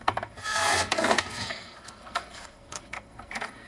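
Blade head of a Fiskars sliding paper trimmer drawn along its rail, cutting through a sheet of cardstock: a scraping hiss about a second long, with a few light clicks before and after.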